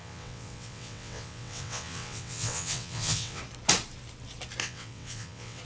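A few light clicks and taps as baseball cards and a rigid plastic card holder are handled and set down on a desk mat, the sharpest about three and a half seconds in, over a steady low hum.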